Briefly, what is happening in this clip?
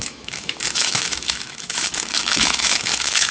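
Plastic card-pack wrapping crinkling and tearing as it is opened by hand, a rapid run of small sharp crackles.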